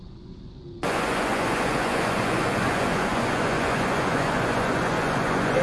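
Waterfall: a loud, steady rush of falling water that cuts in suddenly about a second in.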